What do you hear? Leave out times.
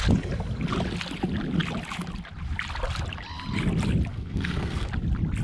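Water splashing and dripping from kayak paddle strokes, with wind rumbling on the microphone.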